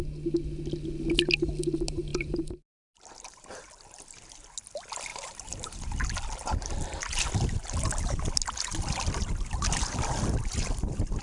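For about three seconds, underwater audio: a steady low hum with scattered clicks. After a cut, surface sound of water sloshing against an inflatable boat and wind on the microphone, growing louder partway through, with occasional knocks.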